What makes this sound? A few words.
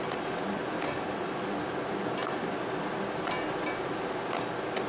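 hand handling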